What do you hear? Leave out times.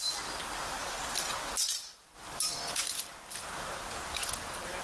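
Steel swords clashing in a HEMA bout: sharp metallic clangs.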